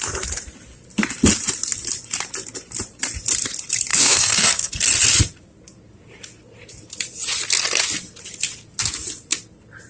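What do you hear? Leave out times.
Paper crinkling and rustling in irregular bursts as a child unwraps a present: tissue paper and gift wrap being handled and pulled.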